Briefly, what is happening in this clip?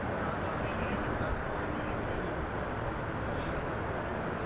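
Busy city street sound.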